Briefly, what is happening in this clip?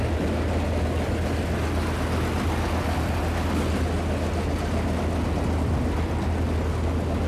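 Vikas 325 tractor-mounted mini combine harvester running for a demonstration: the tractor's diesel engine drives the threshing drum, belts and fan in a loud, steady drone with a strong low hum.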